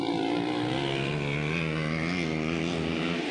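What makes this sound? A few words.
motorcycle engine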